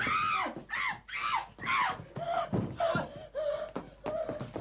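A woman's high-pitched screams in quick succession, about two a second, rising and falling in pitch, becoming lower and shorter cries in the second half. A single thud comes at the very end.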